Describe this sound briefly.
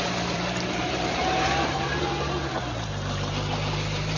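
Maruti Suzuki Gypsy's petrol engine revving as the 4x4 ploughs through a deep mud pit, its tyres churning mud and water. The engine grows louder as the vehicle approaches and passes close by.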